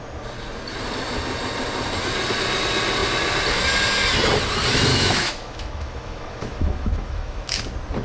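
Cordless drill running for about five seconds, boring a mounting hole up into the underside of a car's rear bumper, its whine rising a little before it cuts off suddenly. A few low knocks and a short burst follow near the end.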